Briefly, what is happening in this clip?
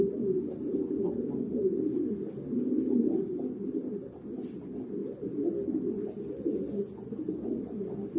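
A large flock of domestic pigeons cooing together: a dense, continuous chorus of overlapping low coos, with a few faint clicks.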